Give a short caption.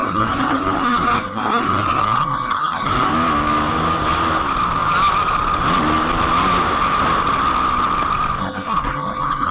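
Motocross dirt bike engine revving up and falling back again and again as it is ridden over the track, heard up close from the rider's helmet camera, over a constant rushing noise.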